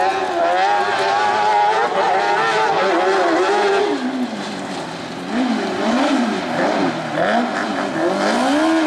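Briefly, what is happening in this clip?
Small race car engines revving hard, the pitch climbing and dropping again and again as the cars shift and lift through the corners of a loose gravel course.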